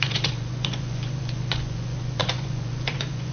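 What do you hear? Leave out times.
Typing on a computer keyboard: irregular keystroke clicks in short runs, over a steady low hum.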